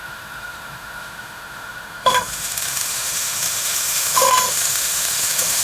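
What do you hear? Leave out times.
Sliced onion and carrot frying in hot oil in a nonstick pan.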